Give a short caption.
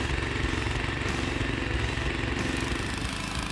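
Small gasoline engine of a Tilmor Power Ox two-wheel tractor running steadily under load as the machine cultivates crop rows.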